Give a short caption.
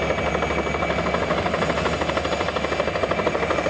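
PZL-Świdnik Mi-2 helicopter in flight, its rotor and twin turboshaft engines running steadily with a constant high whine over the rotor noise.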